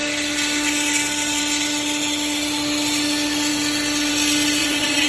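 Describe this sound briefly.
CNC router spindle running steadily at a high pitch while its bit cuts through a plank of old wood, the cutting noise swelling and easing as the bit moves.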